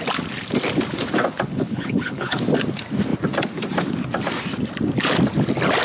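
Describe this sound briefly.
Water splashing and lapping against a kayak as a hooked fish is brought alongside and scooped into a landing net, with many short knocks and splashes.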